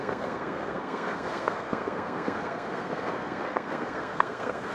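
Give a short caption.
Steady rushing noise of skating on an ice hockey rink, heard through a skater's helmet-mounted camera with air noise on the microphone, and scattered sharp clacks of sticks and pucks throughout.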